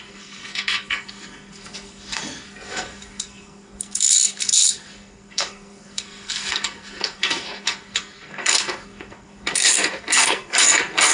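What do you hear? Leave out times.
Small metal parts and a hand tool clicking and clinking at a Harley-Davidson Sportster's front gas tank mount as it is bolted back on. The sharp clinks come one at a time.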